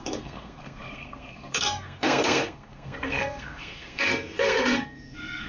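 Metal ladle stirring in a metal wok of boiling greens and knocking against its side: a run of sharp metallic clanks, loudest in clusters about two seconds and four and a half seconds in.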